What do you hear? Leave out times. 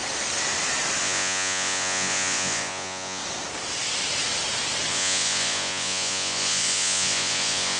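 Steam hissing from Bagnall No.401, a red industrial tank locomotive.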